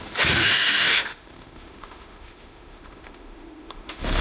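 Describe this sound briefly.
A cordless drill-driver spins in about seven short bursts, each with a quick rising whine, as it backs screws out of a flatscreen TV's sheet-metal frame. Quieter handling noise fills the gaps between the bursts.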